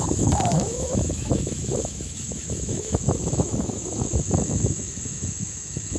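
A steady high-pitched trill of crickets or other field insects, under irregular low rumbling noise.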